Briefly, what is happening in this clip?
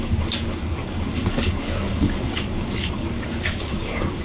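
People chewing and lip-smacking while eating pork curry and rice with their fingers, heard as a string of small wet clicks and squishes, with fingers working food on the plates. A steady low hum lies under it.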